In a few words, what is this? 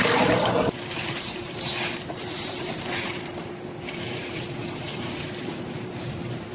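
pot and lid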